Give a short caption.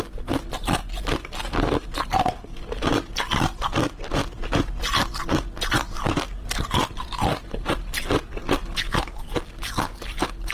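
Hard, clear ice cubes being bitten and chewed close to the microphone: a dense, irregular run of sharp cracking crunches with no real pause.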